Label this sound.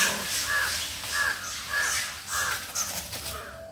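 animal calls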